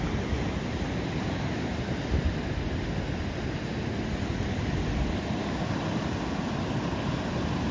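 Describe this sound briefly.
A river in spate after heavy storms, muddy floodwater rushing over rocks and a low weir as it starts to fall. A steady, even rush of churning whitewater.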